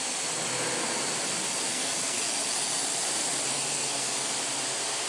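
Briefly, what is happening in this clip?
Small electric quadcopter's motors and propellers whirring steadily as it hovers under PID position control, the motor pitch wavering as the controller corrects its position.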